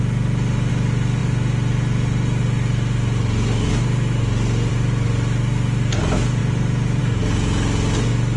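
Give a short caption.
Mini excavator's engine running steadily while the new hydraulic thumb is worked, its pitch dipping briefly several times under the hydraulic load.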